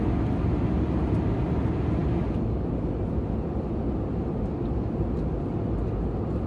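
Airbus A320 passenger cabin noise in flight: a steady, even rush of engines and airflow, strongest at the low end. The higher hiss drops away about two and a half seconds in.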